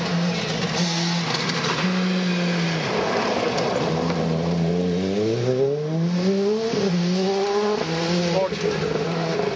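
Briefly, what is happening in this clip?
Rally car engine on a forest stage, with many sharp pops and bangs over the first two-thirds.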